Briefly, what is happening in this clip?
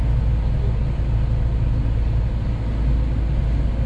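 Scania P380 dump truck on the move: its diesel engine and road noise make a steady, deep rumble that does not let up.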